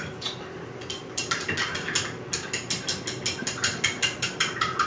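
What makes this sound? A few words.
paintbrush in jar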